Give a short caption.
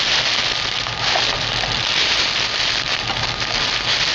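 Plastic bag crinkling and crackling steadily as it is squashed down inside a hand-worked Lego compactor, a dense run of small crackles.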